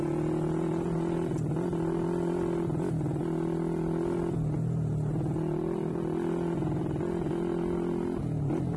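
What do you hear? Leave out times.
Trail motorcycle engine running under load, its note rising and falling with the throttle.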